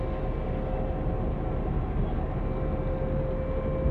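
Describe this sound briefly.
Container crane machinery running steadily as the boom is lowered.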